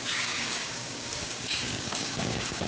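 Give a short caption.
Bacon and oil sizzling in a skillet on low heat, a steady hiss.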